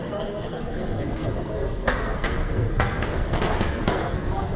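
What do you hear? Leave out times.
A street crowd talking and calling out indistinctly, many voices overlapping, over a steady low rumble.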